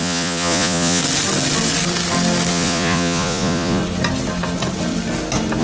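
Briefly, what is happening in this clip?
Egg omelette frying in oil in a nonstick pan, sizzling steadily as it is folded in half.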